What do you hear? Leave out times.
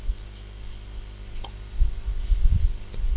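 A few scattered faint keyboard keystrokes over a steady low hum and rumble.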